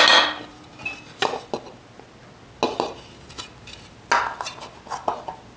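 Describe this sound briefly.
Metal-shaping hammer striking a thin aluminium motorcycle fender held over a steel dolly in a vise, planishing the corners down.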